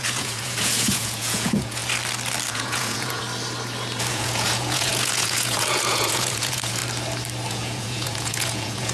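Clear plastic bags and tissue paper crinkling softly as bagged aquarium plants are handled, with a few small clicks and a louder stretch of rustling about six seconds in. A low steady hum runs underneath.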